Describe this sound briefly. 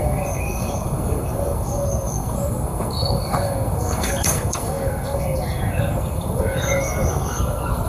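Small birds chirping and singing throughout over a faint, steady low background rumble.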